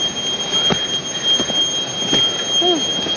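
A steady high-pitched whine with overtones that cuts off abruptly near the end, with a sharp click about a second in and a faint voice near three seconds.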